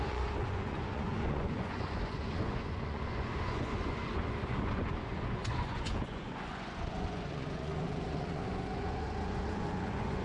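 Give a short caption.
Onboard sound of a Sodi RT8 rental kart's engine running hard. Its pitch rises as it speeds up and falls as it slows for corners.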